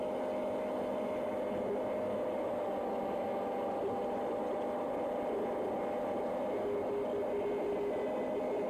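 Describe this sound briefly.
Magni M24 gyroplane's engine running steadily while taxiing, thin with no low end.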